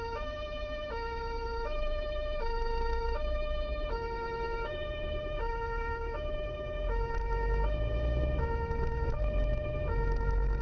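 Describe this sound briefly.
German two-tone emergency vehicle siren (Martinshorn) alternating steadily between a lower and a higher tone, heard from inside the vehicle's cabin. The vehicle's engine and road rumble run underneath.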